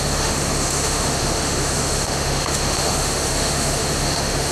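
Insects trilling steadily, several high continuous buzzing tones with a faster pulsed trill among them, over a steady low rumble. One small click about halfway through.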